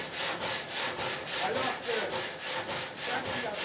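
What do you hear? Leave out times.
Water-powered sawmill's frame saw cutting a log, its blade going up and down in a fast, even rhythm of strokes.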